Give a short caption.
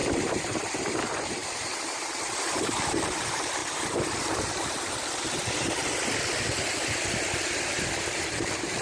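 Small creek waterfall: shallow water spilling over flat rock ledges into a pool, a steady rushing and gurgling.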